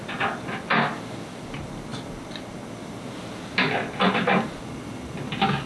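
Light taps and clicks of thin baked chocolate cookie strips being set down on a metal wire cooling rack, in a few small clusters, the sharpest about half a second in.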